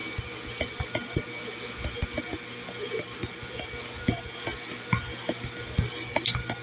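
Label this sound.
screen tapping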